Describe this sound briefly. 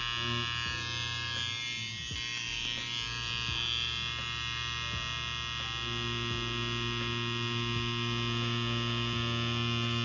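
Hummingbird Bronc V1 wireless rotary tattoo pen, driven by its Maxon motor at about 9 volts, buzzing steadily as its liner needle pulls lines into practice silicone skin.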